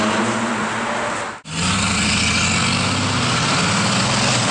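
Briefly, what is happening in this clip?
Bugatti Veyron's quad-turbo W16 engine through an aftermarket sports exhaust, in several short clips.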